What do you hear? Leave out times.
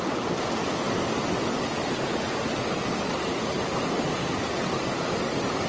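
A small rocky stream running over stones in shallow riffles, a steady rush of water.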